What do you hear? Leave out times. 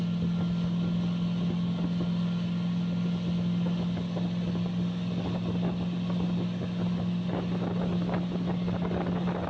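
Mercury FourStroke outboard motor running at a steady speed, a constant drone that holds one pitch, with the rush of the boat's wake and spray.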